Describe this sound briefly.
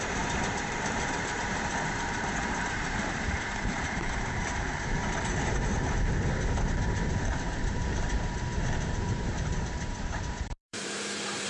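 Farm tractor engine running under load while pulling a small square baler through a straw windrow.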